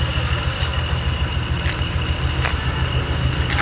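A steady low hum with a thin high whine over it, with a couple of light taps and, near the end, rustling and crackling of packaging as a wrapped bundle is opened.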